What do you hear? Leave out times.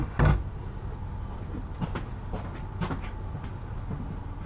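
Kitchen clatter as pans, jars and utensils are moved about and set down on a worktop.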